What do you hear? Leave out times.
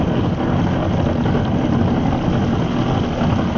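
Mercury outboard motor running steadily at speed, driving a small boat along.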